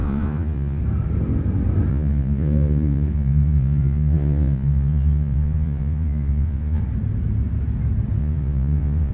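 Diesel engine of a Caterpillar wheeled excavator running with a steady low rumble, its pitch rising and falling briefly about two and a half and four and a half seconds in as the machine works its boom.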